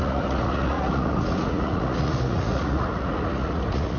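Steady city street noise with a low rumble of traffic.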